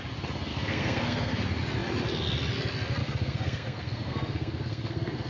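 Small motorbike engine running close by, its rapid putter growing louder toward the middle, with people talking nearby.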